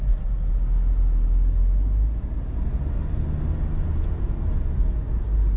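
Steady low rumble of road and engine noise heard from inside a moving van.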